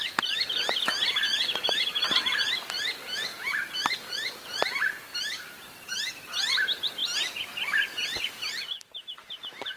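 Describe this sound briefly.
Chorus of many birds calling over each other: short chirps and quick downward-sweeping whistled notes.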